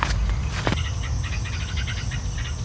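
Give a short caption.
Insects chirping in rapid pulsing trains over a low steady rumble.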